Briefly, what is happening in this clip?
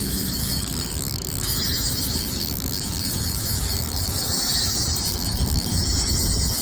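Fixed-spool reel's clutch ticking in a fast, buzzing run as a hooked mirror carp pulls line off against the drag.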